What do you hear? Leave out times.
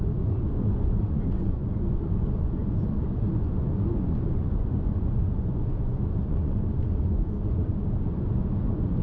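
Steady low rumble of tyre and engine noise inside a moving car's cabin, with a few faint clicks.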